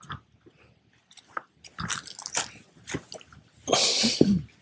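Irregular crunching steps and handling noise on ground strewn with sawdust and wood chips, with a short, louder rough rustle about four seconds in.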